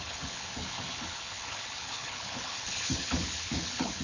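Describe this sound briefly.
Green beans and broccoli sizzling as they stir-fry in a hot wok-style pan, a steady hiss.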